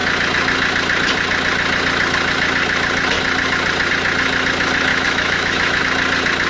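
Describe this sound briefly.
Band sawmill running steadily, its engine and saw turning with an even hum. A few sharp knocks of the heavy log being shifted on the carriage.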